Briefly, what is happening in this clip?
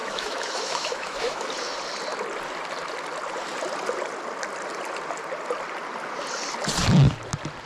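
River water running steadily, a constant rushing hiss of a flowing stream.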